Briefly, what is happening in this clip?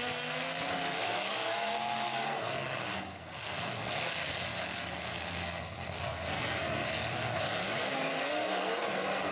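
Several demolition derby modified cars' engines revving hard, the pitch repeatedly rising and falling as the drivers throttle up and back off, over a steady hiss.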